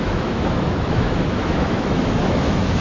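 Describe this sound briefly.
Ocean surf breaking and washing over a rocky shoreline, a steady rushing noise, with wind buffeting the microphone.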